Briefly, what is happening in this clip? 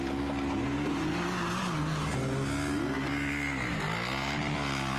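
Side-by-side UTV engine revving hard up a dirt hill climb, its pitch climbing and holding.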